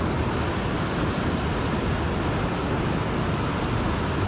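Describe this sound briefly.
Steady, even rushing noise that never breaks.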